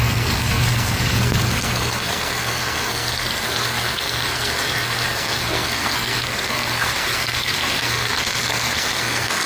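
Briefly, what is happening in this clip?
Water from a small koi-pond waterfall pouring in thin streams off a rock lip and splashing into the pond, a steady trickle.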